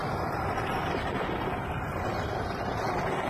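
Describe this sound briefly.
Radio-controlled rally car (Tamiya CC-01 chassis) driving over loose gravel: the electric motor and gears whirring with the tyres crunching and scrabbling on the stones.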